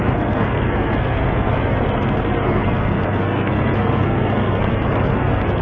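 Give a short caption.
The boat's engine runs steadily with a loud, constant low hum, under an even rushing noise.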